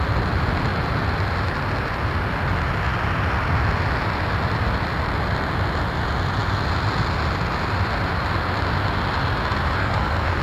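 RS-25 liquid-hydrogen/liquid-oxygen rocket engine firing steadily during a long hot-fire on a test stand: an even, unbroken noise, heaviest in the deep rumble with a hiss above, holding the same level throughout.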